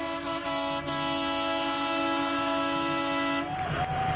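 A truck air horn held in one long, steady blast that cuts off about three and a half seconds in. A siren then starts, warbling up and down about twice a second.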